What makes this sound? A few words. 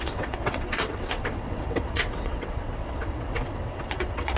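mass airflow sensor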